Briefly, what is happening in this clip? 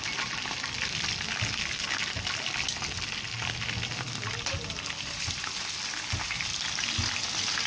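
Chicken pieces, raw chicken among them, frying in hot oil in a wok: a steady sizzle with many small crackling pops.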